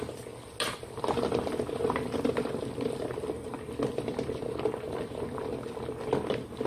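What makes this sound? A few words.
boiling water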